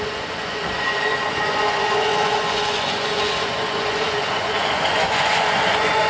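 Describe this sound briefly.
Two-car Class 156 Sprinter diesel multiple unit moving past, its underfloor diesel engines running with a steady whine over a rumble that grows louder as it nears.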